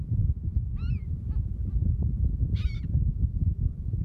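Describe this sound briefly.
Gulls calling: about a dozen short cries scattered throughout, over a steady low rumble.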